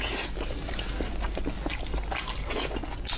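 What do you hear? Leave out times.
Close-miked eating: biting into and chewing a long strip of meat held in chopsticks, with many quick, irregular mouth clicks and crackles throughout.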